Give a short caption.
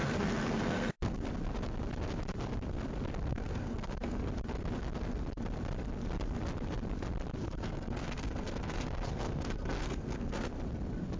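Gas turbine whining steadily in the engine room of a turbine-powered motor yacht driven by water jets. After a cut, the yacht is running at speed with a steady machinery hum and the rush of water.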